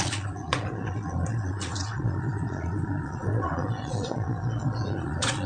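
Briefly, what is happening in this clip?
Plastic bags of water being pressed and stacked into an ice-making freezer box, with soft crinkles, sloshing and several short knocks.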